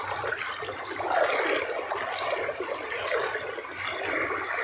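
Floodwater flowing over a submerged road: a steady rush of water.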